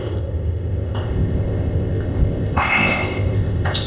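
Glassware clinking as a whiskey bottle and a rocks glass are flipped and handled in a bartending flair move: a soft knock about a second in, a louder ringing glass clink near three seconds, and a short sharp tap near the end, over a steady low hum.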